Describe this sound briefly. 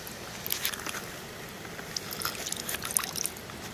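Shallow creek water sloshing around stones as a bare hand reaches in and moves among the rocks, with scattered small splashes and clicks.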